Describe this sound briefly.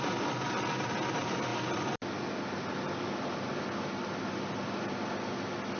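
Diesel engine and propeller of a Cessna 172 running.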